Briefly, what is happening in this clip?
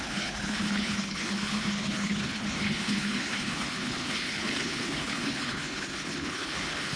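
Battery-powered Plarail C61 20 toy steam locomotive running laps on plastic track.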